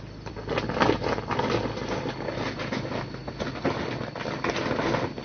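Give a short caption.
Dry, brittle pieces rustling and crackling as they are tipped off a plastic sheet into a woven plastic sack, with the sack crinkling as it is handled and lifted.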